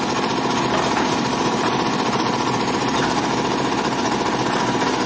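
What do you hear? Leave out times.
Engine of a 2-in-1 concrete mixer with lift attachment running steadily with a fast, knocking beat while it drives the hoist.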